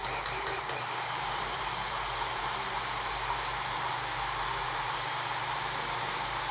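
Ninja blender's top-mounted motor switched on and running steadily, blending a thick peanut sauce in its plastic jar.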